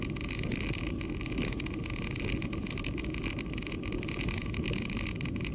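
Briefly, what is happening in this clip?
Riding noise on a bicycle's handlebar-mounted action camera whose microphone is covered with plastic and tape: a steady rush of wind on the microphone with a low rumble, and a fine crackle of tyres rolling on a gravel track.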